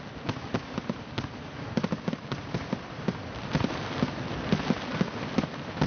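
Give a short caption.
Aerial fireworks display: shells bursting in a dense barrage, many sharp bangs in quick succession over a continuous rumble.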